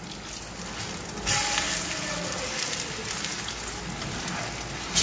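Vegetable fritters sizzling in shallow oil in a nonstick frying pan. The sizzle flares up sharply about one and a half seconds in, and again near the end, as fritters are flipped raw side down into the hot oil.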